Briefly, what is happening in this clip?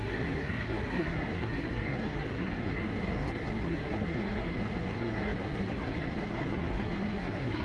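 E5 series Shinkansen running at speed, heard inside the passenger car.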